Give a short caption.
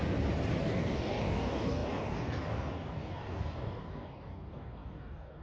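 Spirit Airlines Airbus A320-family jetliner landing.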